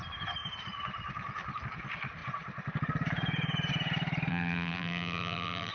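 An engine running with a steady, fast pulsing beat, growing louder about three seconds in. Two short high trills, like a bird chirping, sound over it.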